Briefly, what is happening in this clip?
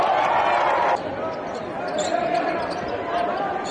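Live sound of a basketball game in an arena: a ball bouncing and sneakers squeaking on the hardwood under distant voices.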